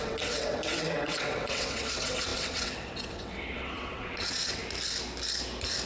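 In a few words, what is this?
wire brush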